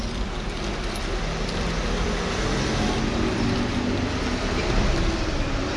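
Road traffic noise, a low rumble that swells about five seconds in.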